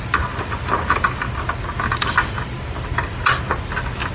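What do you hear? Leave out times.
Light, irregular clicks and taps of small thumb screws and fingertips against hard ABS plastic dome and skirt parts as the screws are threaded in by hand.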